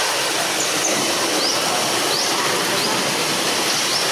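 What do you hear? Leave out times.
Outdoor forest ambience.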